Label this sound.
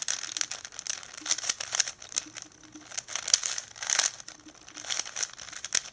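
Rubik's cube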